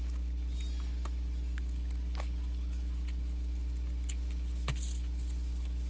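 Scissors cutting through a cardstock star, a scattering of faint snips, with one sharper click about four and a half seconds in, over a steady low electrical hum.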